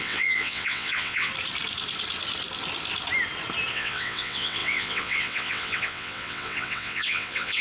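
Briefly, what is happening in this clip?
Songbirds singing in a spring dawn chorus: bursts of quick repeated chirps and trills.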